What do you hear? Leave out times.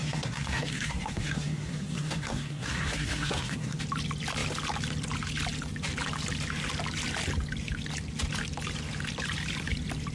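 Gritty sand crumbled by hand from a crumbly sand block, pouring and trickling into a basin of water. Many small crunches and a few louder snaps come as the block is squeezed and broken, over a steady low hum.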